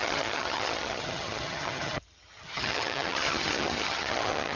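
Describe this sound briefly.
Surf washing on a beach, with wind buffeting the camcorder microphone at times.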